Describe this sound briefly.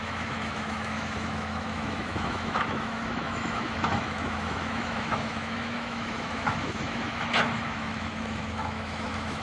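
Caterpillar hydraulic excavator's diesel engine running steadily while it loads a dump truck.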